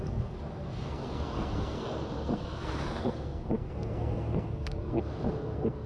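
Wind buffeting the microphone over surf washing the beach. From about two and a half seconds in, a run of short, falling croaks, about three a second, from a hooked sea robin croaking in hand.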